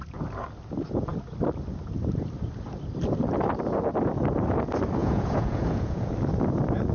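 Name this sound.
wind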